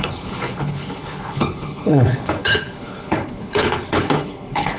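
Scattered light clicks, clinks and knocks of handling as an air fryer's power cord is uncoiled and its plug is pushed into a wall socket.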